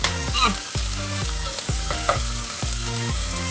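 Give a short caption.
Garlic, onion and ginger sautéing in hot oil in a pan, sizzling steadily while being stirred.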